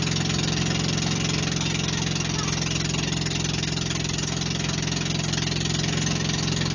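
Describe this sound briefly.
Fishing boat's engine running at a steady speed, with an unchanging note.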